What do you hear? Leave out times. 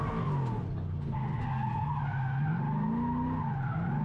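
Drift car at full power: the engine revs hard.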